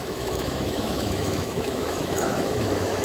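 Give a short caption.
Wind rushing over the microphone and road noise from a moving e-bike.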